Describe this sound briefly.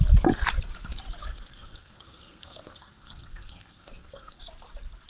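Water trickling and dripping.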